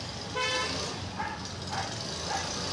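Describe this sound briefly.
Outdoor road traffic noise.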